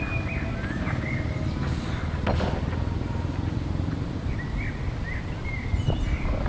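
Small birds chirping in short, quick calls over a low wind rumble, with one sharp knock about two seconds in and a fainter click near the end.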